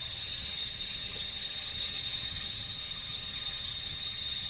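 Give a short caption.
Gas brazing torch flame hissing steadily as it heats a ground wire joint on a copper ground rod for silver brazing.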